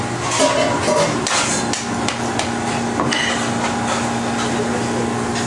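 A long fish knife forced through the bones of a large bigeye tuna carcass, giving a series of sharp, irregular knocks and cracks, mostly in the first half, over a steady hum.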